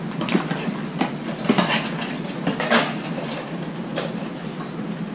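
Light, scattered clicks, clinks and rustles of kitchen items being handled on a counter, with a few sharper clinks about one and a half and two and a half seconds in.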